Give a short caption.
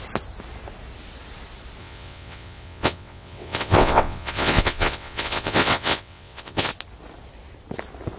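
Korsar-4 effect firecracker going off: a couple of single sharp cracks.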